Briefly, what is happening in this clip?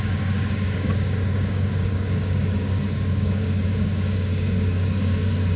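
Hitachi Zaxis 210 amphibious excavator's diesel engine running steadily as the machine moves on its pontoon tracks, a constant low hum without revving.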